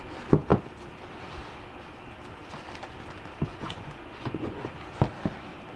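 Pages of a pop-up book being handled and turned, the paper pop-ups rustling as they unfold, with several sharp taps and soft thumps of the board pages. The loudest taps come about half a second in and again about five seconds in.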